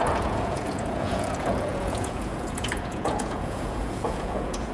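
Engine coolant trickling and dripping from the engine into a stainless steel drain pan, with a few short sharp clicks and taps scattered through it.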